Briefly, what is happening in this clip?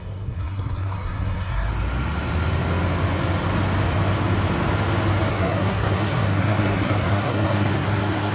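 Heavy diesel engines of a SHANTUI crawler bulldozer and dump trucks at work.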